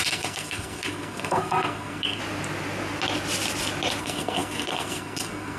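Thin plastic bottle of dried mint being shaken and tapped over a bowl: a run of irregular crinkles and clicks from the plastic.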